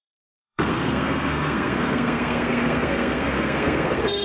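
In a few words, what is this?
industrial machinery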